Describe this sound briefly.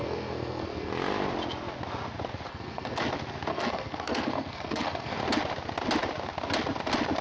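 Trail motorcycle engine revving unevenly as it climbs a steep, slippery dirt track.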